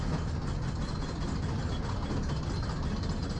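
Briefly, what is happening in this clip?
A dark-ride car rolling along its track with a steady low rumble, with a few sharp clicks along the way.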